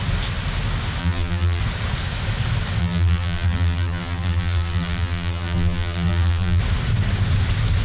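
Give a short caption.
Thunderstorm.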